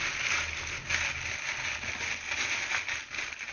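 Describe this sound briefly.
Clear plastic sheet crinkling and rustling as hands press and smooth soft dough flat beneath it in a metal tray, with many small irregular crackles.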